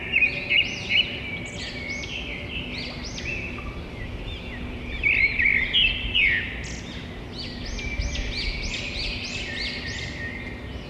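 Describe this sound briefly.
Birds chirping and twittering in clusters of short high notes.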